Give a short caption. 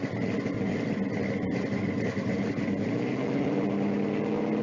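Loud car engine running steadily at high revs.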